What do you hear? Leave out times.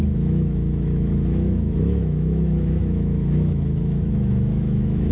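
Polaris RZR side-by-side's twin-cylinder engine running under light throttle on a rough trail, heard from inside the cab, its pitch rising and falling a little as the driver eases on and off the gas.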